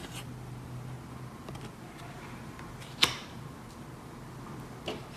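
Tarot cards being handled in a quiet pause: one sharp click about three seconds in, with a few fainter soft clicks near the start and near the end.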